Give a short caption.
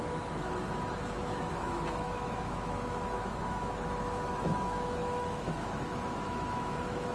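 Richpeace four-side automatic sewing machine running.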